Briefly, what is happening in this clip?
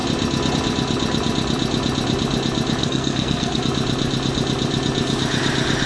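Nankai 6000 series train's C-1000 air compressor running under the car, a fast steady pulsing chug with a low hum.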